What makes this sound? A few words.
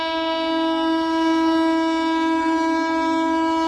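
train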